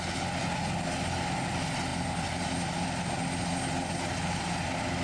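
Airbus H225 Super Puma helicopter running on the ground after start-up: its twin turboshaft engines and main rotor running steadily and loudly, with a thin high whine over a deep hum.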